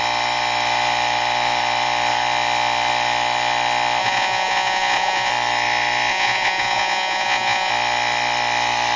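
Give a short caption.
Suaoki portable tyre inflator's compressor running steadily with an even hum, pumping air into a motorcycle's front tube tyre.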